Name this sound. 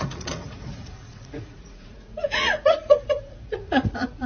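laughter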